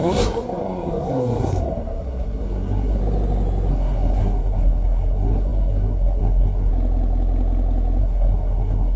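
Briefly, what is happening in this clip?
2020 Chevrolet Camaro SS's 6.2-litre LT1 pushrod V8, heard from behind at the quad exhaust tips with the active exhaust in Track Mode.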